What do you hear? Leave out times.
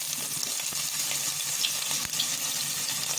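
Chopped red onions frying in hot oil with whole spices in a pressure cooker.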